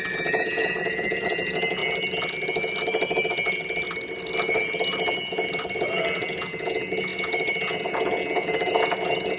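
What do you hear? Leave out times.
Small sex-toy vibrator resting on the high strings of a baby grand piano, buzzing against them and setting them ringing in sustained, bell-like tones.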